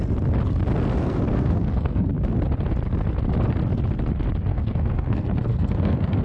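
Freefall airflow buffeting a skydiver's camera microphone: loud, steady wind noise, heaviest in the low end.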